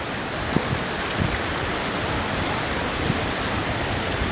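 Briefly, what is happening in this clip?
Fast-flowing floodwater from heavy rain rushing over a road, a steady rushing noise, with low rumbles of wind on the microphone underneath.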